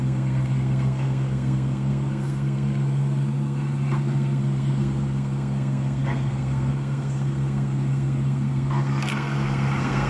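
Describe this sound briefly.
Mitsubishi Fuso dump truck's diesel engine running steadily while the tipper body is lowered.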